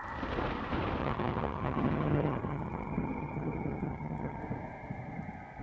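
A surge of crackling, rumbling noise that swells for about two seconds and then fades, over a steady droning hum.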